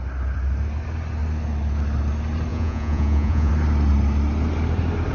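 2021 Ford Bronco Wildtrak's twin-turbo V6 pulling the truck slowly through deep snow: a steady low engine rumble that grows louder as the truck comes closer.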